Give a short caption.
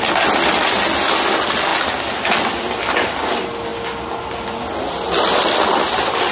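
Bissell bagless upright vacuum running as it is pushed back and forth over a rug covered in rubber bands, hair, glitter and gritty debris. The debris crackles and rattles up into the machine, swelling with each pass over the pile and easing in between.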